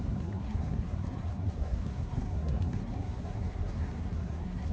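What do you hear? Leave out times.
Steady road and tyre noise heard from inside a car's cabin at motorway speed on a wet road.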